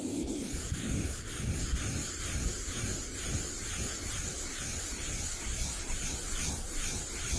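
ASMR brushing: a thin brush stroked repeatedly over the microphone, giving a continuous soft scratchy rubbing, with a few low bumps of the brush against the mic.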